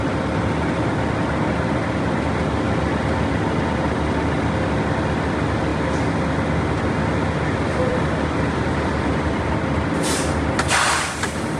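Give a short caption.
Heavy truck diesel engine idling steadily.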